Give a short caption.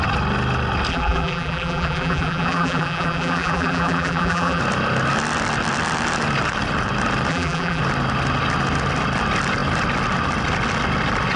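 A vehicle's engine running steadily while it drives along a rough gravel track, its note shifting a few times, over a constant rumble of tyre and wind noise.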